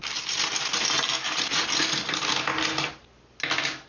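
Cardboard model-kit box being handled and opened, with small plastic parts rattling and clattering inside for about three seconds. A second short clatter comes near the end.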